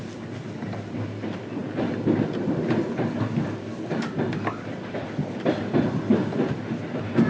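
A moving passenger train heard from inside the carriage: wheels clicking and clattering irregularly over rail joints and points, over a steady low rumble.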